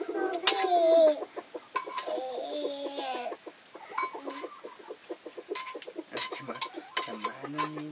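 Chickens clucking in short, pitch-bending calls, among scattered sharp clicks and knocks.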